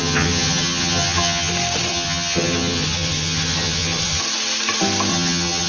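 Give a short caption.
Chopped onions sizzling steadily in hot oil in a nonstick frying pan, stirred and scraped with a wooden spatula.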